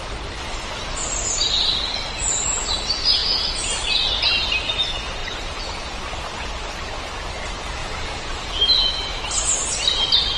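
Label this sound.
birds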